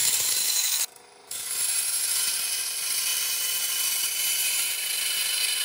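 Benchtop bandsaw cutting thin aluminum aircraft skin sheet, a steady high-pitched hiss. It drops out briefly about a second in, then carries on.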